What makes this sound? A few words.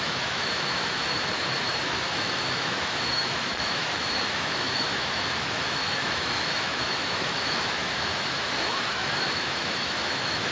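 water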